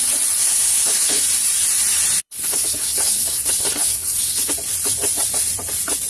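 Washed polao rice sizzling as it fries in oil in a frying pan, stirred with a wooden spoon in repeated scraping strokes. The sound cuts out for a moment about two and a half seconds in, and the sizzle is quieter after it.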